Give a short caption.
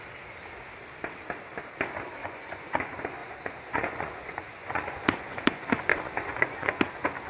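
Aerial fireworks bursting.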